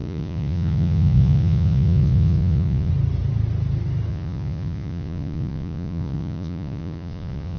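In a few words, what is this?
vehicle engine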